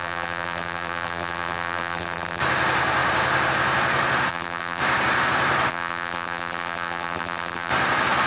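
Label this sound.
motorcycle engine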